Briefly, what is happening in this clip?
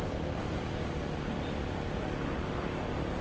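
Aerolite 103 ultralight's engine and propeller droning steadily, heard from the cockpit.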